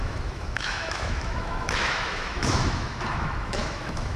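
Hockey game sounds: skates and rushing air make a steady low rumble, broken several times by sharp clacks of sticks and puck.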